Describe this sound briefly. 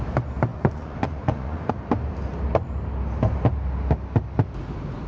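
A hand knocking on a Perodua Myvi's plastic door trim.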